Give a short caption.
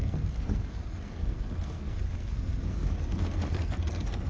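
Inside a car driving through heavy rain: a steady low rumble of engine and tyre noise, with rain hitting the roof and windshield as an even hiss and scattered sharp ticks.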